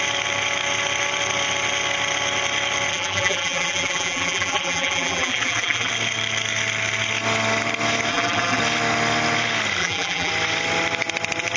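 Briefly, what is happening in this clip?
Rotax 912UL flat-four engine and propeller of a Kolb Mark III ultralight running steadily in flight.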